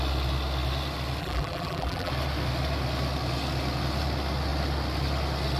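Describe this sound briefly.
Crawler tractor engine running steadily under load while the tractor drags a heavy tiller through dry soil, with a deep, even engine note.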